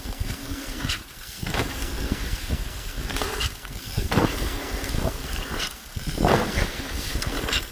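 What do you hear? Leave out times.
Mountain bike descending a dirt trail: wind buffeting the camera microphone and tyres rolling over packed dirt and leaves, with frequent knocks and rattles as the bike hits bumps.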